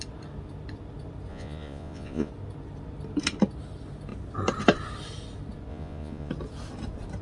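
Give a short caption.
Scattered light metallic clicks and scrapes as a screwdriver and bolts are worked into the metal housing of an old bench grinder.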